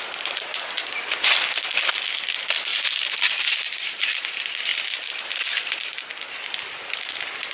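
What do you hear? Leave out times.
Dry leaves and small twigs rustling and crinkling as they are handled and laid on a smouldering campfire to get it to catch. A dense, irregular crackle with a couple of brief lulls.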